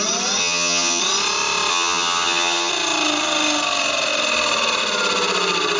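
Electric scooter hub motor spinning its raised wheel: a whine that rises in pitch as the wheel spins up over the first second or so, then slowly falls as it winds down. This is a test spin to feel for vibration while the wheel is dynamically balanced with a stick-on weight.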